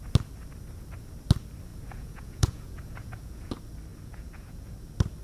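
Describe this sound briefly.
Volleyball being passed back and forth between two players.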